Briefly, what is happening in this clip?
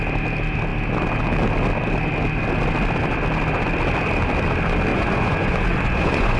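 Vehicle driving on a gravel road.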